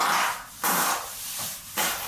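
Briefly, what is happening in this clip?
A string of about a dozen short farts, one after another with brief gaps, mostly airy and hissing.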